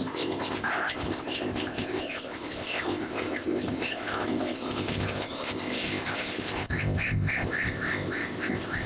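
Poultry calling faintly in a yard: scattered small calls from chickens and ducks, then a quick run of about ten short repeated calls over two seconds near the end.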